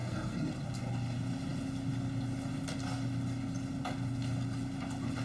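Steady low hum of room noise, with a second steady tone joining about a second in, and a few faint sharp knocks.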